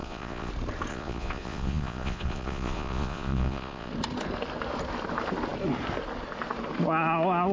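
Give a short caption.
Pivot Trail 429 mountain bike rolling over rocky dirt singletrack: continuous tyre noise and wind with frequent knocks and rattles as the bike hits rocks.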